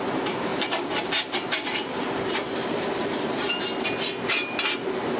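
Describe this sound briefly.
Steel wool pad scrubbed hard back and forth over the metal burner tubes of a commercial broiler, a continuous rasping scrape broken by many small metal clinks and knocks as it works grease residue off the burners.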